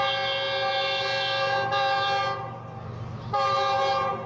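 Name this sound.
train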